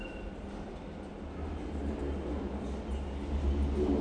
Charleroi, Belgique - Charleroi Waterloo metro station
Recording of the worrisome Waterloo tramway station in Charleroi. There's nearly nobody excerpt some beggars sleeping. Tramways make harsh sounds because the tracks are curve.
15 December, 13:30